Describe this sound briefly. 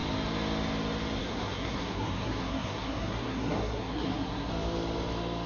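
Engine of a Toro TriFlex triplex greens mower running steadily as the mower is driven off.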